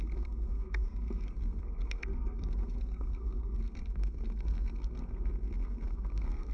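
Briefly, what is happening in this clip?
Steady rolling rumble of a mountain bike riding over a gravel course path, picked up by a camera mounted on the bike.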